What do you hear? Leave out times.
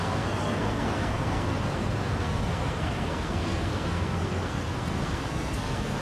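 City street traffic noise.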